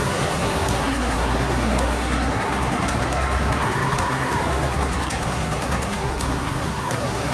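City street traffic: cars and other vehicles passing with a steady low engine rumble, and a few faint clicks.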